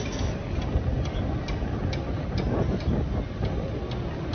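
Distant twin-engine jet airliner landing: a steady low rumble of its engines, with faint scattered ticks.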